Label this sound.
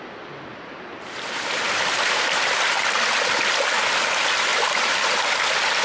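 stream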